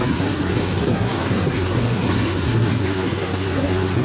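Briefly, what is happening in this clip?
Outboard motor running steadily as a boat moves through floodwater, with wind noise on the microphone and rushing water over the engine hum.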